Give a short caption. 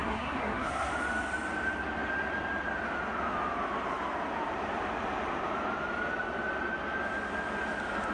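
An emergency-vehicle siren wailing.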